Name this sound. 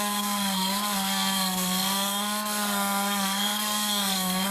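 chainsaw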